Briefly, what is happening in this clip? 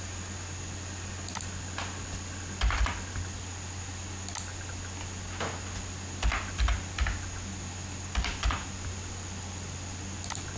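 Computer keyboard keys tapped in short, irregular clusters of one to three strokes, typing numbers into a data-entry table, over a steady low hum.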